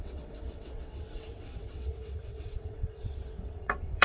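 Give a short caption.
A brush scrubbing a soapy mesh sneaker in repeated rasping strokes.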